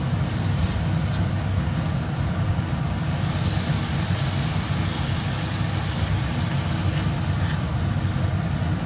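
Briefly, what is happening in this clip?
Vegetables sizzling as they are stir-fried in a stainless steel wok and turned with a silicone spatula, over a steady low mechanical hum.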